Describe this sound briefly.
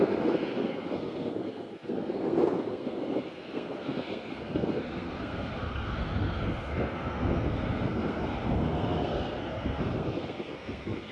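Cessna 172 piston engine and propeller running at low taxiing power.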